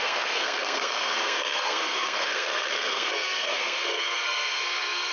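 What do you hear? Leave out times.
Electric hand mixer running steadily, its beaters whirring through cake batter in a plastic bowl.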